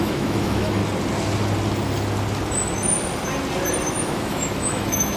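Street traffic noise with a vehicle engine's low steady hum, which fades out about halfway through; faint voices in the background.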